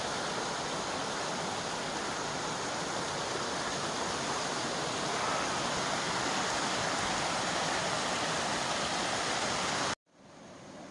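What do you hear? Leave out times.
Shallow mountain creek rushing and splashing over rocks, a loud, steady roar of water.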